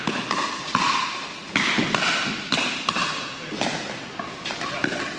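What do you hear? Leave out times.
Pickleball paddles striking a hard plastic ball in a rally.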